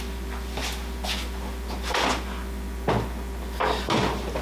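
Heavy hickory slab being taken hold of and tipped up onto its edge on a wooden workbench: a handful of short wooden knocks and bumps, the loudest about four seconds in.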